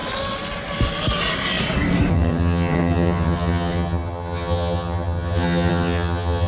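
Electric motor and drivetrain of an Axial SCX10 III RC crawler (Holmes Hobbies Trailmaster 550 brushed motor) whining as it drives, the pitch wandering up and down with the throttle.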